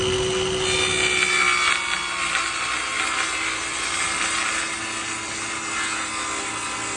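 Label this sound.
circular saw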